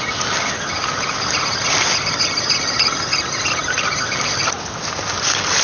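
Spinning reel being cranked, a steady whir that stops about four and a half seconds in, as slack line is wound back after the snagged rig broke off. A couple of rustles of clothing or steps on dry grass.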